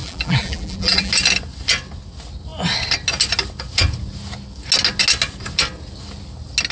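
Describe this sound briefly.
Ratcheting spanner working the drive shaft's hub nut: a string of sharp metallic clicks coming in irregular clusters.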